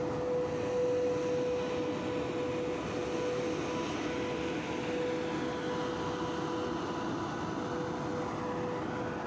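Freight train pulling out behind a VL80k electric locomotive, its cars rolling steadily along the track with a continuous rumble. A steady hum holds one note throughout.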